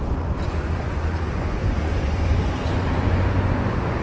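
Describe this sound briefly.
Road traffic noise, steady and rumbling, with wind buffeting the microphone.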